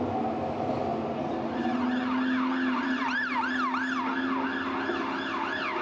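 Ambulance siren on its fast yelp, the pitch sweeping up and down about twice a second, coming in about one and a half seconds in over the hum of street traffic.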